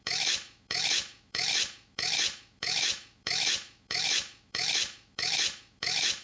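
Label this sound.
knife blades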